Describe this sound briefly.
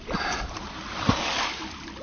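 Water splashing and sloshing around a small fishing boat.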